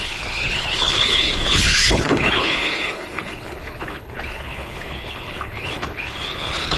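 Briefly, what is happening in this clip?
Electric 1/8-scale RC rally car driving on dirt: its electric motor whines up and down with the throttle over a low rumble of tyres on loose ground. A few sharp knocks come through.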